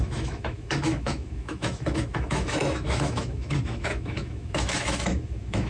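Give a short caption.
Irregular small clicks, taps and rustles of hands working carefully at a trading card and its paper wrapping to get the card out.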